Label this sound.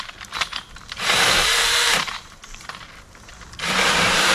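chainsaw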